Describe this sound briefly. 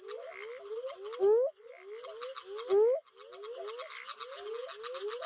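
Northern spadefoot toad calling.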